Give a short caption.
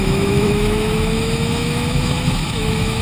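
Triumph Street Triple R's inline three-cylinder engine accelerating hard.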